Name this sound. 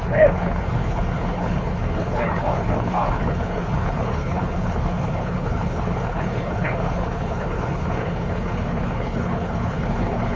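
crane engine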